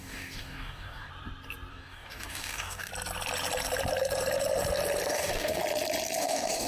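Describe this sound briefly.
A stream of urine filling a glass jar, the pitch of the splashing rising steadily as the jar fills.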